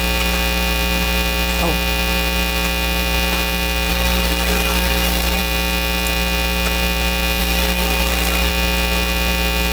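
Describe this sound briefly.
Steady low electrical hum, mains hum with a stack of higher overtones, and a few faint clicks.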